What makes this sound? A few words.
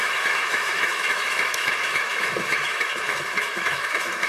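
applause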